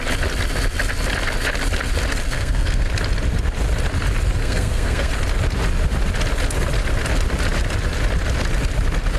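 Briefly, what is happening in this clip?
Wind rushing over the helmet camera's microphone, with tyres running over dry, rough dirt singletrack and the mountain bike rattling as it rolls downhill.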